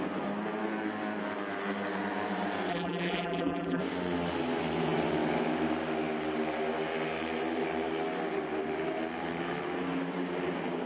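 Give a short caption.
A pack of speedway bikes' 500 cc single-cylinder methanol engines racing around the track, their pitch rising and falling as they sweep round the bends.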